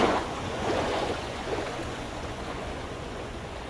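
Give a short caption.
Small waves lapping onto a pebbly sand beach.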